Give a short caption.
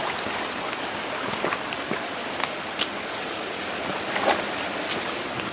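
Shallow woodland stream trickling over stones, with scattered sharp clicks and knocks of footsteps on stones and twigs.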